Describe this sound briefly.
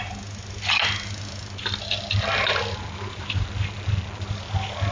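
Small clay pots clicking and tapping as they are handled and set down on a steel plate: four sharp clicks with softer scraping between, over a steady low hum.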